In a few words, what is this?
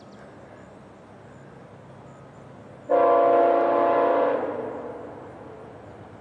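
train horn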